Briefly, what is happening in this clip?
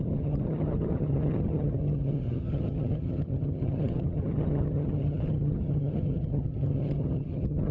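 Motorcycle engine running steadily as it is ridden over rough dirt tracks, mixed with wind rumbling on the camera microphone.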